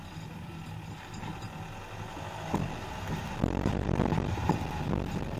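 Skoda Octavia TDI diesel running steadily with a low hum; from about two and a half seconds in its tyres roll onto a dirt and gravel track, adding a louder rumble and many small knocks from stones and bumps.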